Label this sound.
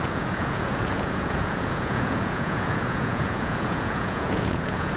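RC plane motor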